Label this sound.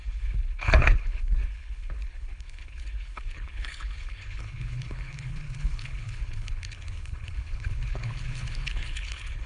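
skis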